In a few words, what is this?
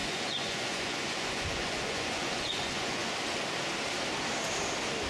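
river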